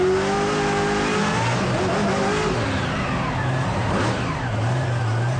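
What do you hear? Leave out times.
Mega truck's engine run hard through a mud bog, heard from inside the cab.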